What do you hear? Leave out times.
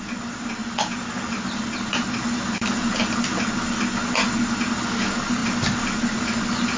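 Light metallic clicks and taps of a small tool working the bent-over tabs on a clock's brass bezel ring, about ten of them at irregular intervals, over a steady low hum.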